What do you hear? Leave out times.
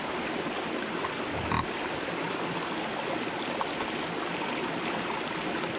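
Shallow rocky stream running over stones: a steady rush of water, with a few brief knocks here and there.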